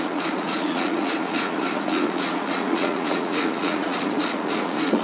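Marker writing on a whiteboard: the tip rubbing and scraping across the board in short strokes as letters are written.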